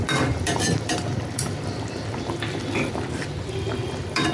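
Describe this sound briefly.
Metal spatula stirring fish curry in a metal karai, with a few sharp clinks against the pan.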